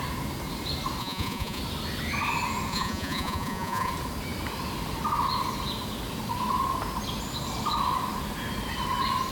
桃米里, Puli Township, Taiwan - In the woods
Birds called, In the woods, Bell
Zoom H2n MS+XY
Puli Township, Nantou County, Taiwan, 6 May 2016